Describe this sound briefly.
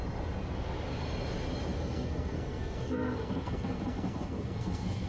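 VIA Rail 909, a GE P42DC diesel passenger locomotive, approaching and passing at speed, sounding its multi-chime horn in the long, long, short, long crossing pattern.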